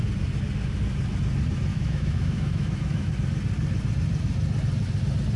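1950 Alfa Romeo 6C 2500's inline-six engine running steadily at low revs as the coupe rolls slowly past at close range, a deep, even exhaust note.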